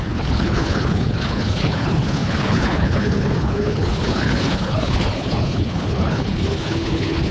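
Wind buffeting the microphone and water rushing and spraying past the hulls of a Hobie 16 catamaran sailing at speed, as a loud, steady rush. About two-thirds of the way through, a steady hum joins in.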